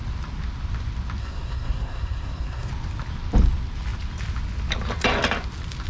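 Campfire crackling with small pops, with a dull thump about three seconds in and a brief metallic clatter about five seconds in as a cast iron pie iron is handled on the steel grill grate.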